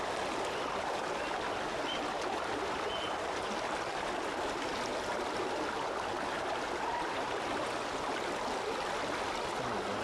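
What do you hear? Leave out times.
Small rocky creek running shallow over stones: a steady rush of water.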